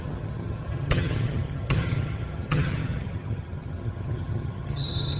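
Basketball bouncing on a gym floor: three loud bounces a little under a second apart, over a steady low hum, with a brief high squeak near the end.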